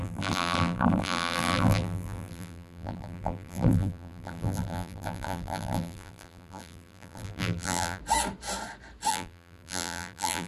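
Gloved hands working on a 3D-printed plastic clutch rig, making rustling, scraping and small knocks as an elastic band and zip tie are fitted to the servo mount. Two louder scrapes come about half a second in, and a run of short rasping strokes comes near the end.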